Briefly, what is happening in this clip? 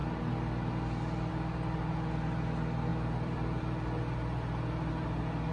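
A microwave oven running.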